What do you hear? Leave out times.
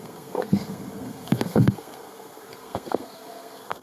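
Handling noise: a series of sharp clicks and knocks as dolls and the camera are moved.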